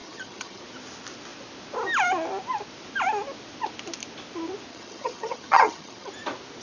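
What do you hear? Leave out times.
Young miniature schnauzer puppies whimpering and squeaking: many short, high calls that slide down in pitch, scattered through.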